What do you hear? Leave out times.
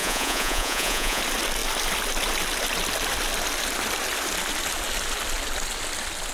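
Shallow creek running over stones.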